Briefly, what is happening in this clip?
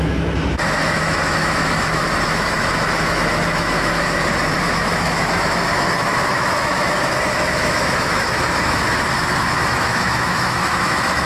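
MÁV M62 diesel locomotive's two-stroke V12 engine idling with a deep drone whose pitch shifts a little.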